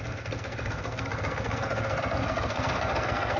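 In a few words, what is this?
motorcycle engine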